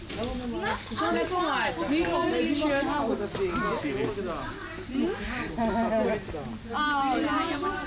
stolzembourg, old copper mine, tourist group
A group of dutch tourist exit the tunnel after a mine excursion. The sound of the plastic protection covers that they wear and their voices commenting the trip.
Stolzemburg, alte Kupfermine, Touristengruppe
Eine Gruppe von niederländischen Touristen verlässt den Tunnel nach einer Minenexkursion. Das Geräusch des Plastik-Schutzes, den sie tragen, und ihre Stimmen, die den Ausflug kommentieren.
Stolzemburg, ancienne mine de cuivre, groupe de touristes
Un groupe de touristes hollandais sort du tunnel après une excursion dans la mine. Le bruit des vêtements de protection en plastique qu’ils portent et leurs voix commentant la visite.
Project - Klangraum Our - topographic field recordings, sound objects and social ambiences
Stolzembourg, Luxembourg